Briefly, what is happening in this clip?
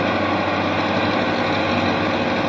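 Tata Hitachi 110 crawler excavator's diesel engine running steadily under hydraulic load as the machine climbs onto a trailer and works its boom.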